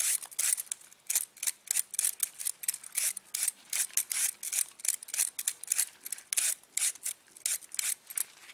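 Handheld vegetable peeler scraping strips off a red carrot in quick repeated strokes, about three a second, each a short rasp.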